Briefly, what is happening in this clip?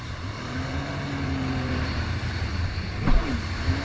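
Sea-Doo personal watercraft engine revving up and down as the craft jumps ocean waves, over a constant rush of spray. Several sharp slaps from the hull hitting the water break in.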